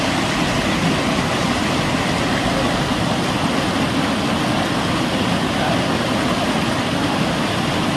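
Swollen Teesta river rushing steadily over rocks in white-water rapids, running high after a sudden rise in the water.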